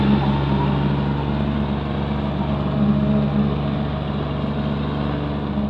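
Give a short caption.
Diesel tractor engines, a Swaraj 960 FE among them, revving hard under load as two coupled tractors pull against each other in a tug-of-war.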